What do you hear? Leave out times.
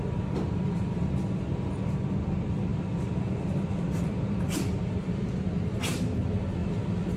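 Puppies playing and scuffling.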